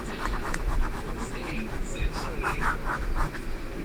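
Pen scratching on paper in quick, short sketching strokes, faint, in two runs: briefly about half a second in, then a longer run near the end.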